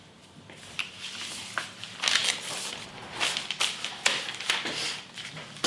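Sheets of printed paper rustling and crinkling as they are handled and flipped through, in a run of irregular swishes.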